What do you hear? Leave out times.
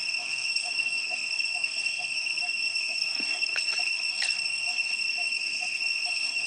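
A steady, high-pitched chorus of insects buzzing, with a faint regular pulsing underneath.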